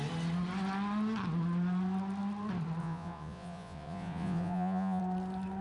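Rally car accelerating away hard through the gears, the engine's pitch climbing and then dropping sharply at two upshifts, about one and a half and two and a half seconds in, before holding steady near the end.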